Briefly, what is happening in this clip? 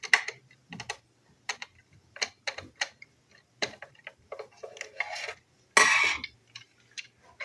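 Small screwdriver and the plastic shell and parts of a toy train engine being handled and screwed back together: irregular plastic clicks, taps and scrapes.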